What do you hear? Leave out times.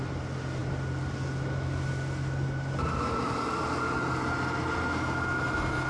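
Small fishing boat's engine running steadily under way, a constant drone with a steady hum.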